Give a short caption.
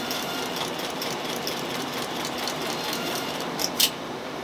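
Industrial shoe stitching machine sewing the midsole of a penny loafer to the upper.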